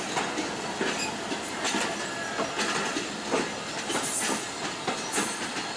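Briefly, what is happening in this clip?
Betna Express passenger coaches rolling past and drawing away, wheels clicking over the rail joints with short high wheel squeals now and then, the sound growing fainter.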